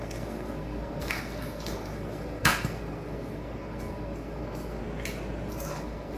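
A few light clicks and knocks from handling a stand mixer's whisk attachment and steel bowl, with one sharper click about two and a half seconds in, over a steady low room hum.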